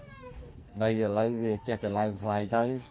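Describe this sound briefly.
Speech only.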